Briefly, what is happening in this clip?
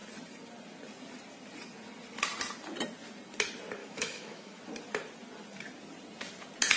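Irregular metallic clicks, taps and scrapes of a screwdriver and small parts against the metal housing of a ceiling fan motor as it is taken apart, coming in scattered clusters.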